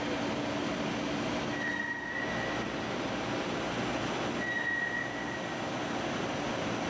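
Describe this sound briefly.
Mazak Megaturn a12nx vertical turning center cutting metal with a spindle-mounted tool under coolant spray: steady machining noise.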